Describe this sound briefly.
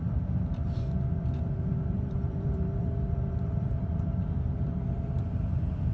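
Jet airliner cabin noise while taxiing: a steady low rumble of the engines and airframe with a constant hum.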